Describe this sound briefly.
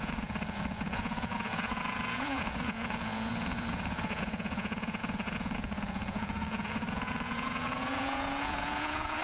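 Middleweight sport-bike engine at race pace, heard onboard over wind rush.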